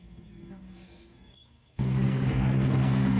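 A faint low hum, then, about one and a half seconds in, a sudden jump to a loud, steady motorcycle engine idling close by.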